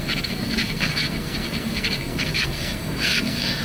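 Felt-tip marker rubbing across paper in a series of short, separate strokes as a word is written and underlined.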